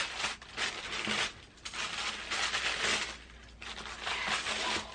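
Tissue paper wrapping in a shoebox crinkling and rustling as hands push through it, in repeated bursts that grow fainter near the end.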